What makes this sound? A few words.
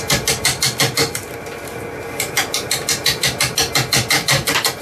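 wood lathe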